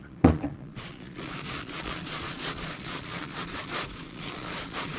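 A cloth is wiped back and forth over a cleaner-sprayed armrest, a steady scrubbing of quick repeated strokes. A single sharp thump comes about half a second in.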